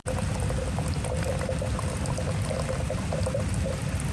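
Water pouring and splashing in a steady stream, with bubbling gurgles throughout. The sound drops out for a split second just after the start.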